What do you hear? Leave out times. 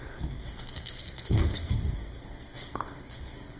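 Corgi puppy's claws clicking and scrabbling on a tile floor as he wriggles under a couch.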